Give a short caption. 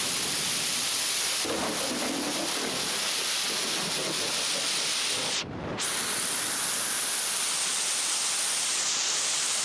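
Heavy rain pouring steadily onto a street and pavement.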